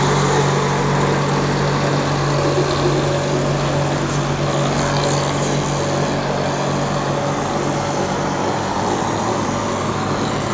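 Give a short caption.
JP60 mortar plastering machine running: a loud, steady mechanical hum from its motors and the vibrator-driven screen.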